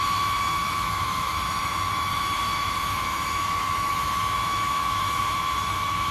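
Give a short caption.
B-52H bomber's eight Pratt & Whitney TF33 turbofan engines running at low power on the ground, a steady high-pitched jet whine over a low rumble.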